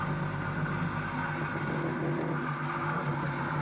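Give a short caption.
Electric water-pump motor belt-driving a car alternator, running steadily with a constant hum and belt and bearing noise.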